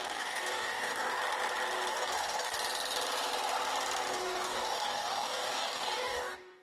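Metabo HPT CR18DAQ4 18-volt cordless one-handed reciprocating saw cutting through metal electrical conduit, running steadily at full speed. About six and a half seconds in it stops and winds down quickly.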